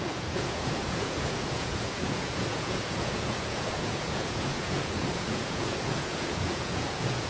enscherange, rackesmillen, mill wheel
At the mill wheel. The sound as the stowed water floats into the mills wheel room and starts to move the wheel.
Enscherange, Rackesmillen, Mühlenrad
Am Mühlrad. Die Gräusche des gestauten Wassers wie es in die Mühle fliesst und das Mühlrad beginnt anzutreiben.